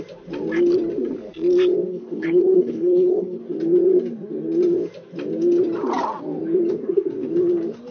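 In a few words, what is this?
pigeon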